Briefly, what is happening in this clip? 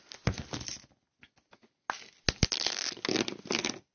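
Hard plastic Lego boulder element being pried open in the hands, with sharp plastic clicks and rustling, scraping handling noise as small pieces come loose.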